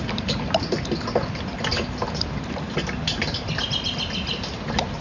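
Used engine oil pouring in a thin stream through a plastic funnel into a plastic jug, with small irregular drips and splashes. Birds chirp faintly about three and a half seconds in.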